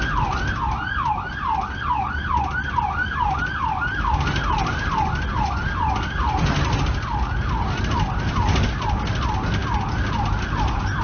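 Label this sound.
ambulance siren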